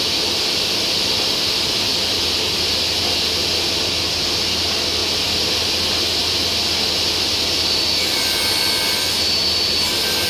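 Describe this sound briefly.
Spindle moulder and workshop dust extractor running together: a loud, steady machine noise with a strong high hiss over a low hum.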